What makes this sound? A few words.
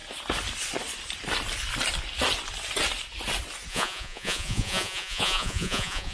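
footsteps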